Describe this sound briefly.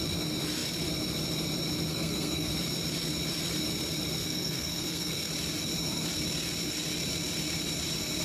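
Handheld 1 kW fiber laser welding gun firing along a seam.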